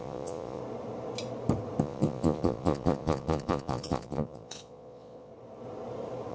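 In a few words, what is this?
spoon on ice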